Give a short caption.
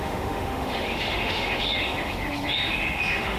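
Wild turkey gobbling in the distance over a dawn chorus of songbirds singing short repeated phrases.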